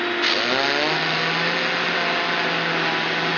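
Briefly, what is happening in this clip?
Vacuum cleaner running steadily on a carpet floor mat, its motor pitch dipping and recovering several times as the nozzle is worked over the pile, with a few sharp knocks of the nozzle.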